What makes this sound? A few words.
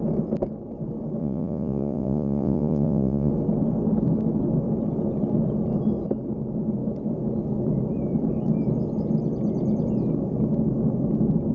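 wind noise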